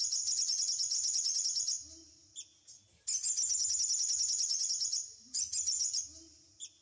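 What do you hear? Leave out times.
Male olive-backed sunbird singing loudly in a cage.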